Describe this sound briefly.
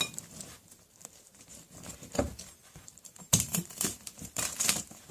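Rotary pizza cutter rolling through a thick, crisp-crusted pizza slice on a plate: faint crackling and crunching of the crust in scattered bursts.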